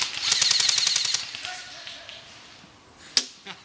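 Airsoft M4-style rifle firing a rapid full-auto burst that stops about one and a half seconds in, followed near the end by a single sharp crack.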